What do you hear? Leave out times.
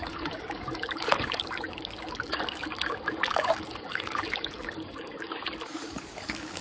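Shallow rocky stream trickling and babbling.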